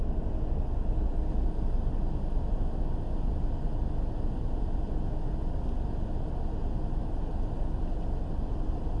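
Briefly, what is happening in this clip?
Steady low rumble of a car driving through city traffic: engine, tyre and road noise.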